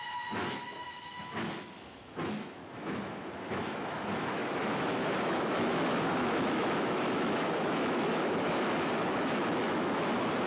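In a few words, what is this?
steam train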